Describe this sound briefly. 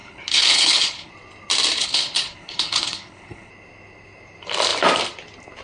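Small coloured aquarium pebbles clicking and rattling against each other in a plastic bag, in several short bursts with pauses between.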